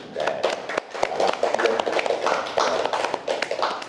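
A small group of people clapping by hand, with irregular, uneven claps, mixed with voices.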